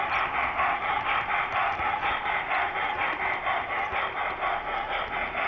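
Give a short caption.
Model train running along layout track: a steady rolling rattle and hum of wheels and drive, heard up close from a camera riding on the train.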